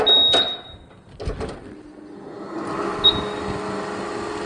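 Computerized flat knitting machine: a few clacks and a short high tone near the start, then from about halfway its motor and carriage drive rise to a steady mechanical hum.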